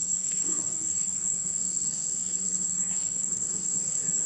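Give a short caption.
Insects making a steady, high-pitched drone.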